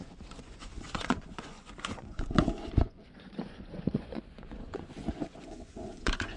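Irregular knocks, clicks and rustling of things being handled and pulled out of a fabric bag, spare Wi-Fi routers among them.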